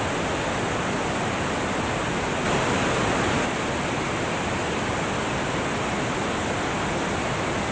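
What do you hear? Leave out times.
Steady rush of airflow over a camera mounted outside under the wing of a light aircraft in flight: an even hiss with no engine tone standing out.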